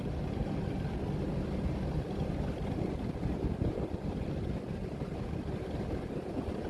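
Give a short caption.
Ship engines running with a steady low drone and a strong humming tone.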